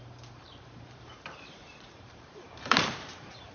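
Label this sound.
door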